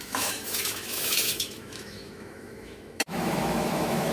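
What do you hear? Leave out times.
A spatula scraping and clicking against a non-stick frying pan as whole spices (triphala, kabab chini/cubeb and mace) are stirred while dry-roasting in a little oil, with a light sizzle.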